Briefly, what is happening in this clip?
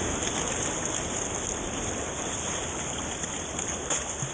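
Shallow seawater sloshing and splashing as someone wades through it.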